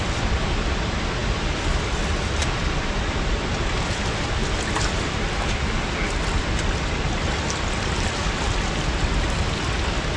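Steady rushing noise of wind and running water, with a few faint ticks here and there.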